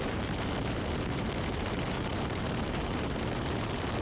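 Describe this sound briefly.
125cc two-stroke shifter kart engine running flat out, heard together with heavy wind buffeting on the onboard camera microphone; loud and steady.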